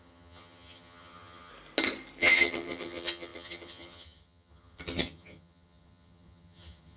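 A small steel pin is dropped into a glass jar, clinking against the glass with a brief ringing about two seconds in. A little after five seconds, two more quick clinks of metal tweezers on the glass.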